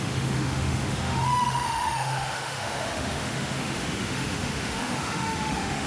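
Steady rush of a waterfall pouring into a lazy river inside a rock cave, with water splashing over the camera partway through, over a low steady hum.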